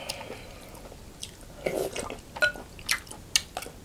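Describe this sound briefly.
Close-up chewing and mouth sounds of a person eating rice cake and dumpling soup, broken by many sharp clicks of a spoon against a glass bowl.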